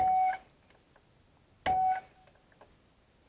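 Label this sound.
center punch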